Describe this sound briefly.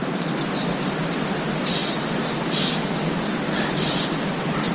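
Outdoor ambience: a steady hiss.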